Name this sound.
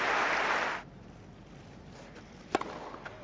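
applause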